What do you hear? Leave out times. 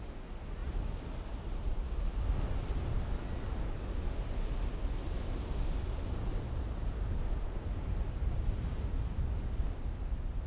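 Wind buffeting the microphone with a gusty low rumble, over the steady wash of surf breaking on the beach.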